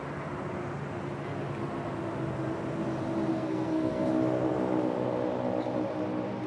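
Street traffic: a motor vehicle's engine running close by, growing louder to a peak about two-thirds of the way through and then easing off.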